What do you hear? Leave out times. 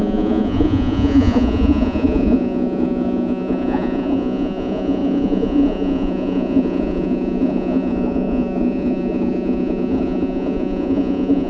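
Motorcycle engine on a moving bike, running at a mostly steady pitch with a few abrupt drops in pitch at gear changes.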